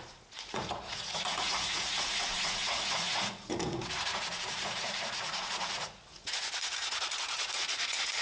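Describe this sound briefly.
Wire brush scrubbing softened paint off a die-cast metal model car body, in fast rasping strokes broken by short pauses.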